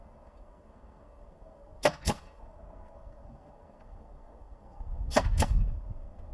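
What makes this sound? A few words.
nail gun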